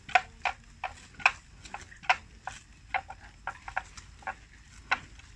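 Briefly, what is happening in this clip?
Water buffalo grazing on plants.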